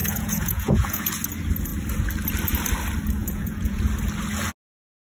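Wind buffeting the phone microphone in a steady low rumble, with one sharp thump about half a second in; the sound cuts off abruptly near the end.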